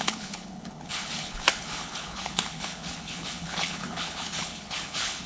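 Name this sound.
footsteps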